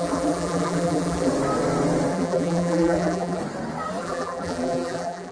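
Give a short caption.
Several motoball motorcycles running and revving together, their engine pitches rising and falling over one another as the riders manoeuvre.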